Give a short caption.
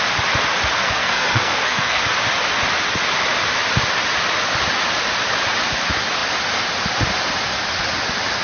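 Norvan Falls, a thin waterfall running low in the summer heat, pouring into its rock pool: a steady hiss of falling water, with a few faint knocks.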